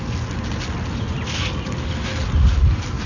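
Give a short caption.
Strong wind buffeting the microphone.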